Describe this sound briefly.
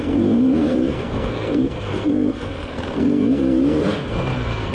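Dirt bike engine revving up and down constantly as the throttle is worked on and off through tight turns, with scattered knocks and clatter from the bike over rough ground.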